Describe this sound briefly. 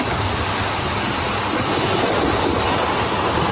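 00 gauge model Class 73 and Class 153 trains running together on a layout: a steady whirring rush of their motors and wheels on the track, swelling and easing a little.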